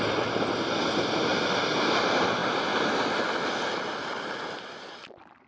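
Big typhoon-swell wave breaking: a steady rush of whitewater and surf that fades out near the end.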